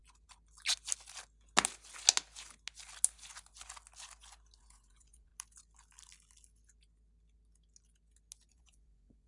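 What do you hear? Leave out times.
Slime being squeezed and stretched by hand, making wet crackling and popping sounds.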